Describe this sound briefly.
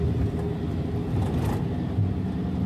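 Mercedes-Benz Sprinter minibus driving at a steady highway speed, heard from inside the passenger cabin: a steady engine hum mixed with tyre and road noise.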